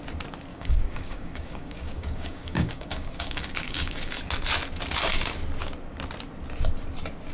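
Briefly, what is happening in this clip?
Plastic wrappers of sealed hockey card packs crinkling as they are handled and sorted, with irregular crackles and clicks and the tearing of a pack being opened.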